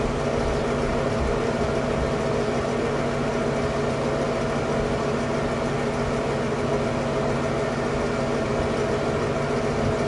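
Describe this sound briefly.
Ceiling light-and-fan combo unit running: a steady motor hum with a constant whir of air.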